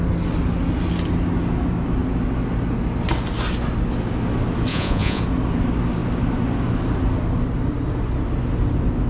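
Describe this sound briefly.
Steady low hum of commercial kitchen equipment such as a conveyor pizza oven's fans, with a few short clanks of metal utensils now and then.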